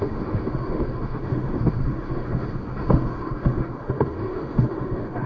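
Bike rolling fast over a snowy forest trail: a steady low rumble of tyres and wind on the microphone, with a few sharp knocks from bumps in the trail.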